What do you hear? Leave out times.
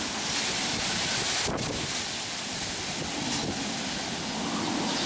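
Typhoon wind gusting through trees and buffeting the microphone: a loud rushing noise that swells and eases.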